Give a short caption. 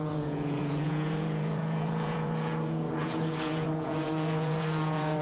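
MXS-RH single-engine aerobatic monoplane's piston engine and propeller during a display routine, its pitch rising and falling slowly as it maneuvers.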